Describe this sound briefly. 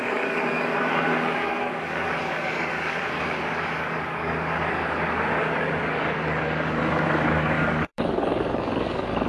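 Helicopters flying low overhead: a steady, loud rotor and engine sound with a higher whine.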